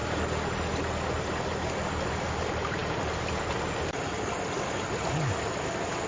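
River water flowing past, a steady rushing noise.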